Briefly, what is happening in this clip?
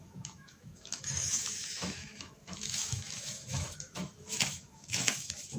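Stiff brown pattern paper rustling and crinkling under the hands, in several spells, with scattered light clicks and taps as a clear plastic ruler is moved and laid on it.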